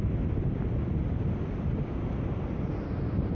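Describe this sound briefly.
Whitewater rapids of the Yellowstone River rushing in a steady, loud noise, mixed with wind on the microphone.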